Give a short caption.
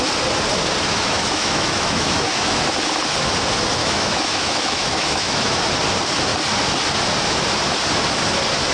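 Steady rushing and splashing of water in an indoor swimming pool as swimmers swim front crawl.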